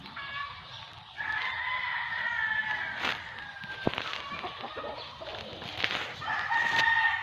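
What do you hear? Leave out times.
Rooster crowing.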